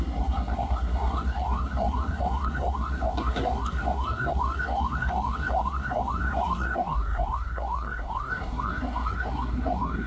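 Ambulance siren on a fast yelp, each call rising sharply and snapping back, about three times a second, over the low steady running of an engine.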